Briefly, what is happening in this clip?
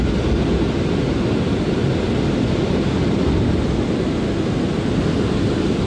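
Steady low rumble of an R179 subway car running on the rails as it pulls into the station, heard from inside the car.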